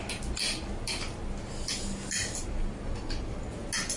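Metal forks and spoons clinking and scraping against food trays while noodles are eaten, a handful of short sharp clinks spaced irregularly.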